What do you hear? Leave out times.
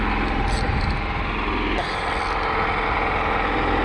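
A small engine running steadily with an even hum.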